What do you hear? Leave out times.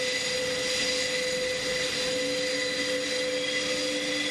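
Airbus A400M's Europrop TP400-D6 turboprop engines running with a steady high whine.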